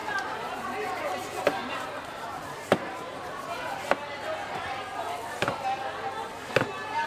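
A long kitchen knife knocking on a plastic cutting board while trimming the rind off a peeled half watermelon, about five sharp knocks a second or so apart from about a second in, over background chatter of voices.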